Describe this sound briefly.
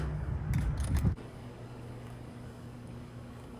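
Refuelling at a gas pump: a steady low hum of fuel flowing through the nozzle in the van's filler neck, with metallic clicks and clinks of the nozzle.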